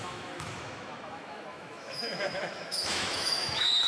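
A basketball being bounced on a gym floor, a few sharp bounces in the first second, with voices in the hall. Toward the end, high-pitched squeals of sneakers on the court come in as the players start running.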